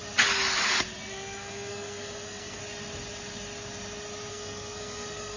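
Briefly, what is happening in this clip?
Upright vacuum cleaner running steadily through its hose attachment, with a steady motor hum.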